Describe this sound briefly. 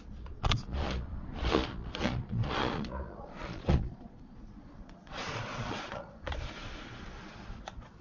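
Cardboard and clear plastic packaging of a two-way radio set being handled and turned: a series of rustles and scrapes.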